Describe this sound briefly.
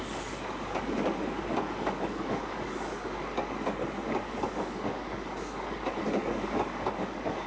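An InterCity train of Mk3 coaches running past along the platform line. First comes a steady hum with a faint whine rising slightly in pitch as the leading vehicle goes by.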